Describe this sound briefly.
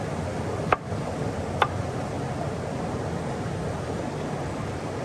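Steady rush of a waterfall cascading into a pool.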